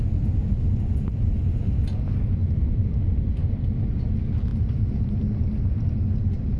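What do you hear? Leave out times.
Steady low rumble of a passenger train running at speed, heard from inside the carriage.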